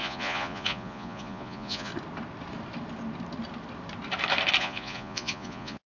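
Small plastic Lego bricks clicking and rattling as they are handled and fitted together over plastic bowls, with a louder clatter of pieces about four seconds in.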